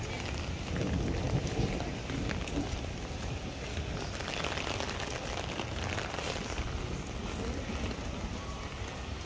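Steady, fairly heavy rain falling on a paved street, with many small close drop ticks over a low rumble.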